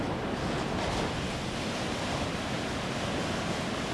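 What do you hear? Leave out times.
Ocean surf breaking and washing ashore, a steady rush of waves with wind on the microphone.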